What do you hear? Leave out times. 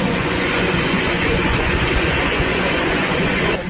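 Steady hiss of escaping steam from LNER J27 steam locomotive No. 65894.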